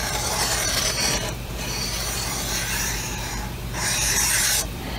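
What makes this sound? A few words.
pick scraping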